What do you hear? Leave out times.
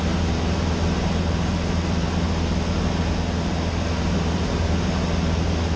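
Cessna 152's four-cylinder Lycoming engine and propeller droning steadily in cruise, heard inside the cockpit with a constant rush of airflow noise.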